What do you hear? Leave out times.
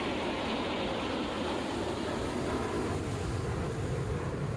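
F-16 Fighting Falcon jets of the U.S. Air Force Thunderbirds flying over in formation.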